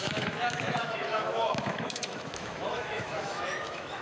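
Footballers shouting and calling to one another in a large, echoing dome, with a few sharp knocks of a football being kicked, mostly about two seconds in.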